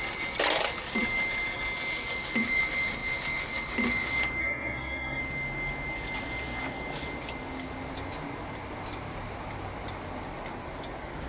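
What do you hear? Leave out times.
Franz Hermle platform-escapement wall clock ticking quickly while its gong is struck.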